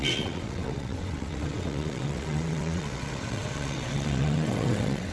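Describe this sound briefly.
Road traffic passing close by, vehicle engines running.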